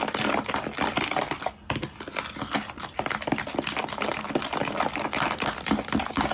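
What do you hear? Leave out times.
A metal spoon stirring thick mayonnaise dressing in a bowl, making rapid wet scraping and clicking against the bowl's sides and bottom.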